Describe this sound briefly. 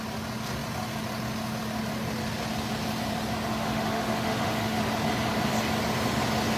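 Steady hum of an idling vehicle engine, growing slowly louder.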